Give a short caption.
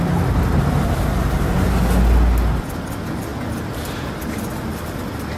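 Steady street traffic noise.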